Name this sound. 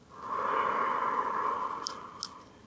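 breathing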